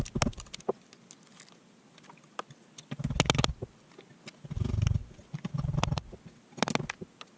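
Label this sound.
power tool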